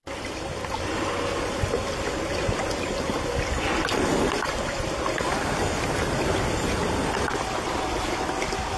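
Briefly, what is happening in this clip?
Frozen lake ice giving about six sharp cracks and pings at irregular intervals, over a steady faint hiss like trickling water.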